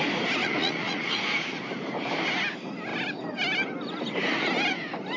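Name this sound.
corellas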